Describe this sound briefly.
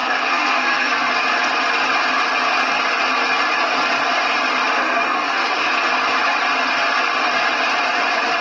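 Homemade banana-stalk grinder, built on a band saw frame, running steadily: its electric motor drives the cutter shaft through a V-belt and pulley, making a loud, even mechanical whir.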